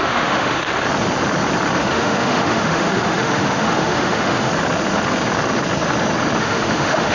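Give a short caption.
Heavy rain falling steadily, a continuous even hiss.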